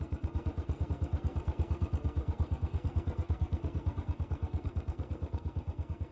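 Motorcycle engine idling with a steady, even low beat.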